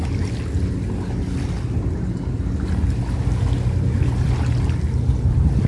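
Steady low motor drone, with wind buffeting the microphone.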